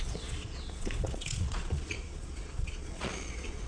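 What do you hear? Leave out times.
Close-miked chewing and biting: two people eating cheddar-and-bacon fries.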